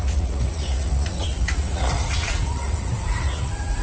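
Steady high-pitched drone of insects, likely crickets, over low outdoor background rumble, with a few light clicks from kitchen utensils.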